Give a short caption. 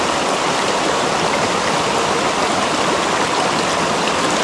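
Mountain stream water rushing steadily.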